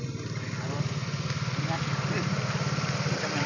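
A small engine idling steadily with a low, even pulse, with faint voices in the distance.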